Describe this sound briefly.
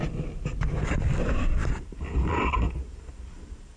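Handling noise as the camera is turned round by hand.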